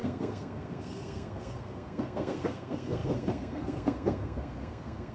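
Kintetsu electric train running over a series of points and crossovers, heard from inside the front car: a steady wheel-and-rail rumble with irregular clacks as the wheels cross the switch frogs. High wheel squeals come in short spells, about half a second in, in the middle and near the end.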